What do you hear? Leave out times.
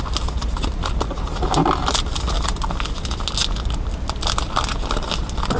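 A baseball card pack's wrapper crinkling and tearing as it is ripped open by hand, with many small sharp crackles throughout.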